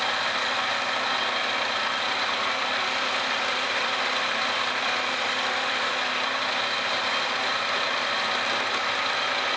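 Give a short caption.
Wood lathe running, its motor humming steadily while a hand chisel cuts the spinning wooden sofa leg.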